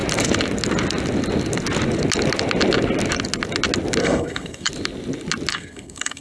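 Mountain bike descending fast over loose gravel: tyres rumbling steadily over the stones, with frequent irregular sharp clacks and rattles as the bike jolts over bumps, the loudest about two seconds in.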